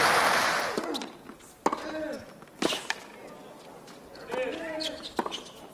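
Applause dies away, then a tennis rally on a hard court: sharp racket-on-ball strikes about two and three seconds in and another near the end, with brief voices between them.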